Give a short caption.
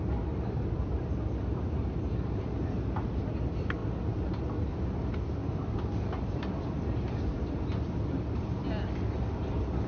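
Underground station escalator running.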